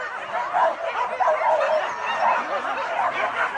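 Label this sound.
dog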